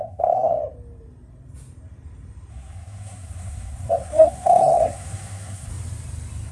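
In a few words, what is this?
dove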